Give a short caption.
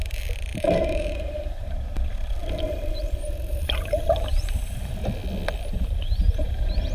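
Underwater sounds of bottlenose dolphins.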